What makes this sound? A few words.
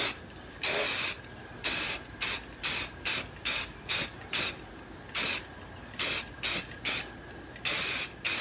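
spray paint can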